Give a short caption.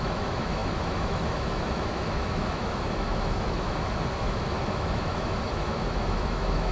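Steady flight-deck noise of a Boeing 737-800 in flight: airflow, air conditioning and engine noise blended into one even roar.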